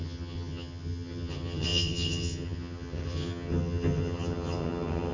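Metal wrenches clinking together as they are handled, with one bright ringing clink about one and a half seconds in and a smaller one shortly after, over a steady low rumble.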